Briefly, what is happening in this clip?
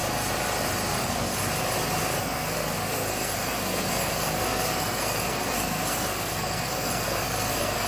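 Airbus H135 P3 trauma helicopter with twin Pratt & Whitney PW206B3 turboshaft engines running steadily on the ground, rotor and turbine noise with a steady high whine.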